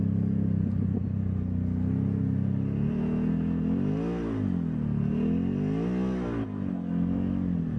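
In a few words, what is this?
UTV engine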